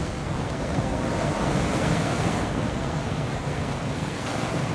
雙獅岩, Jizanmilek - On the coast
On the coast, sound of the waves
Zoom H6 +Rode NT4